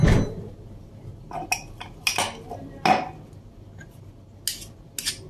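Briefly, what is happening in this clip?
A metal spoon clinking and scraping against a glass jar and a bowl as thick pepper paste is scooped out and knocked off into yogurt: a string of short, irregularly spaced clinks and taps.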